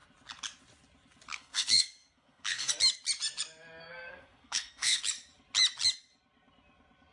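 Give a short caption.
Sun conures squawking: a string of loud, harsh, high-pitched squawks in short bursts.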